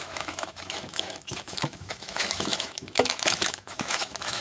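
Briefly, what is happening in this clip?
Foil wrappers of sealed Pokémon booster packs crinkling and rustling as a stack of packs is shuffled by hand, with dense, irregular crackles.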